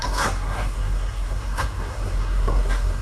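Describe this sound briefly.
Close-up mouth sounds of eating kuruma prawns: irregular crunchy bites, wet smacks and sucking clicks.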